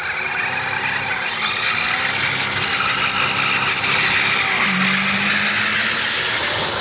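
Chrysler 440 big-block V8 revving hard in a burnout, the truck's rear tyres spinning and smoking. The engine note rises and falls twice, then settles to a steady high rev about five seconds in.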